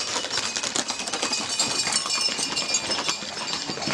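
Horses' hooves clattering on the asphalt street in a fast, dense run of hoofbeats as riders gallop past with the bulls.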